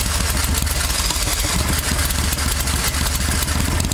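Briggs & Stratton V-twin engine of a 1992 Club Car golf cart running loud and steady through open header pipes, just fired up after sitting for six months.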